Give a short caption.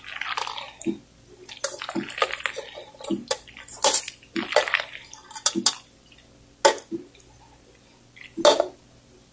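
A plastic spoon stirring mayonnaise-dressed macaroni salad in a stainless steel pot as sweet relish is mixed in.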